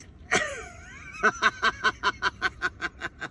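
A man laughing in a quick run of short ha-ha pulses, about five a second, after a brief cry about half a second in. Near the end, a sharp knock as the glass pickle jar is set down on the metal table.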